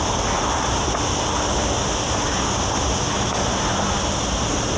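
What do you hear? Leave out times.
Cicadas buzzing in a steady, unbroken high chorus, with a few faint footsteps on a gravel track.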